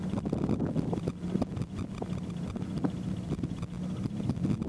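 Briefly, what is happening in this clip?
A car engine running at a steady speed, its hum holding one pitch, under heavy wind noise buffeting the microphone of a moving car.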